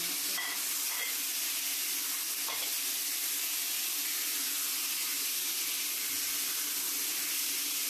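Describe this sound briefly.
Raw chicken pieces sizzling steadily in a hot frying pan with sautéed onion and garlic, stirred with a spatula, with a couple of light spatula knocks on the pan.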